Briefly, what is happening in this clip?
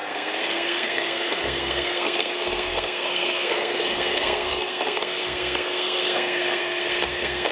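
Electric mixer starting up and running steadily as it beats eggs into creamed butter and sugar.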